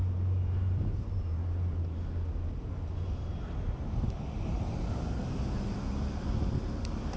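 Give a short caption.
Street traffic heard from a moving bicycle beside lines of cars.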